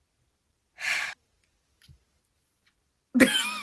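A short breath pushed out through the mouth, like a sigh, about a second in; then a woman's voice begins with a laugh near the end.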